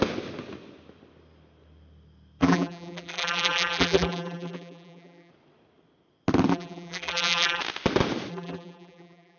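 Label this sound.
fireworks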